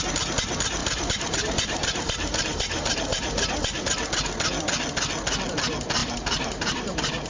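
Benz Patent-Motorwagen's single-cylinder engine running at idle with a fast, even beat of exhaust pulses.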